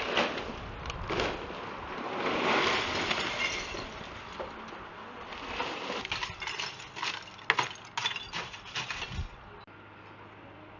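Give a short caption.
Lump charcoal clinking and rattling with a glassy sound as it is handled in a kamado grill's firebox.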